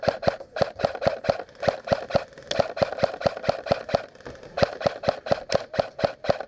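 Airsoft rifle fired semi-automatically in a steady string of sharp shots, about four a second.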